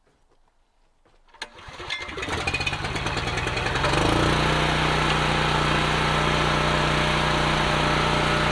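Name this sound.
engine and grinder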